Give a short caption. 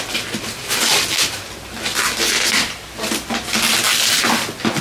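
A paperback book being handled: rustling pages and a few sharp taps and clicks of the cover.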